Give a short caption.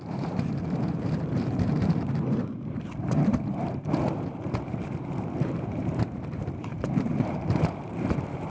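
Polyurethane skateboard wheels on a torsion-beam roller-skate truck rolling over concrete, heard close up from under the deck.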